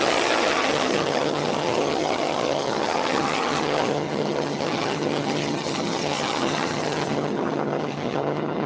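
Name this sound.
race cars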